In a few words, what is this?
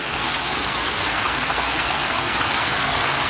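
waterfall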